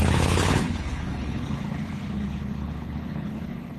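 A motor vehicle's engine running close by, with a brief hiss in the first second, then fading steadily away.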